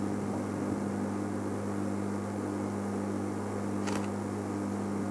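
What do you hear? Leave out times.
Steady low hum of the idling game-drive vehicle's engine.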